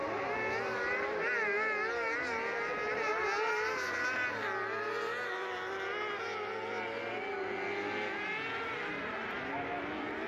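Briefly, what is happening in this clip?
Several kart cross karts' motorcycle engines revving high and shifting as they race, their pitches climbing and dropping over one another.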